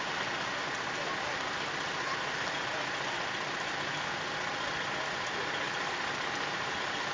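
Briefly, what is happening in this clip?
Fire trucks' engines running steadily, a dense, even noise with no let-up.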